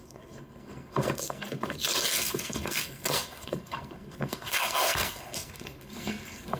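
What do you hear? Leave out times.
Cardboard and paper packaging being handled by hand while a small earbud box is unboxed.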